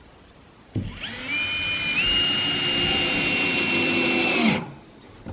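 Cordless drill driving a screw down through an OSB subfloor panel. The motor whines steadily for almost four seconds, its pitch stepping up a little partway through, then winds down and stops.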